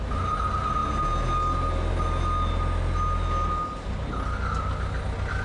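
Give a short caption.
Skid-steer loader's diesel engine running as it backs up.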